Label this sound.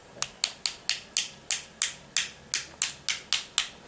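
paintbrush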